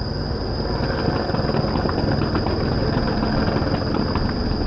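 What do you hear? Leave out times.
Distant fireworks bursting and crackling.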